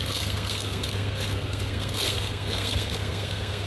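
Indoor room tone: a steady low hum under an even hiss, with a few faint clicks.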